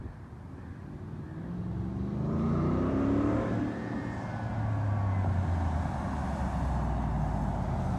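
Naturally aspirated 5.0 V8 of a Ford F-150 Shelby Super Snake accelerating hard from a launch toward the listener. The engine note climbs steadily, drops back about four seconds in, then holds while the truck's road noise builds as it draws near.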